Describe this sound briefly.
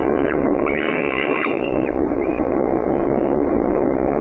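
Falcon chicks giving thin, wavering begging calls while being fed, several short bouts, over a steady low rushing noise.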